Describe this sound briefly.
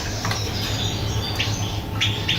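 Caged European goldfinches twittering, many short high calls overlapping.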